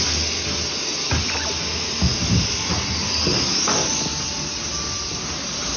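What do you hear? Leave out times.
A steady hiss of room noise, broken by a few light knocks and taps as glue sticks and paper strips are handled on a tabletop.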